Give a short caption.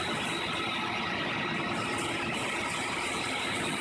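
Dixie slicing machine running: a loud, steady mechanical noise of the moving carriage and blade.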